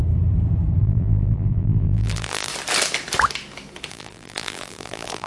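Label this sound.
food handling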